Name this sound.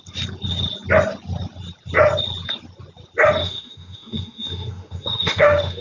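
dog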